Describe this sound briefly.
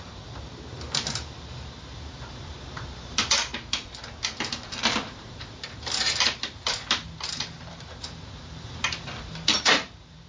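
Motorcycle roller drive chain clinking and rattling as it is worked by hand around the rear sprocket, irregular metal-on-metal clicks coming in clusters, over a steady low hum. The chain has been shortened to suit a smaller rear sprocket and is being refitted.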